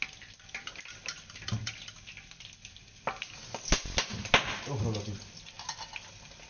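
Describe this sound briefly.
Chopped shallots sizzling in hot oil in a pan while being stir-fried, with a spatula scraping and clicking against the pan.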